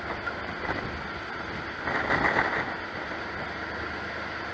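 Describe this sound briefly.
Motorcycle running at low speed, heard from its own seat, with steady wind noise on the microphone and several short louder bursts.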